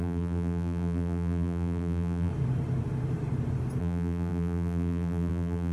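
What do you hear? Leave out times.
An ATR-72's turboprop engines and propellers running at taxi power after landing, heard from inside the cabin beside the wing as a steady low drone.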